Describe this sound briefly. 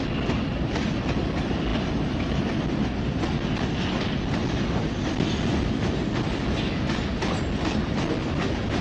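Norfolk Southern freight train's cars rolling past below: a steady rumble of steel wheels on rail, with rapid clicking as the wheels cross rail joints.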